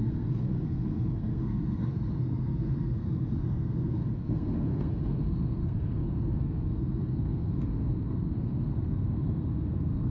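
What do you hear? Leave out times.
Steady low rumble of a Boeing 737 MAX 8 in flight, heard inside the passenger cabin: airflow and its CFM LEAP-1B engines.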